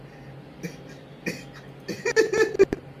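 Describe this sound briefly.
A man laughing in several short bouts of quick chuckles, with pauses between them.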